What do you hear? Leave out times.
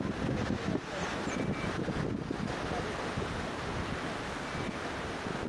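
Steady rushing of wind on the microphone and a mountain river, with indistinct voices of people talking over it.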